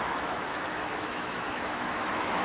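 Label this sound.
traffic ambience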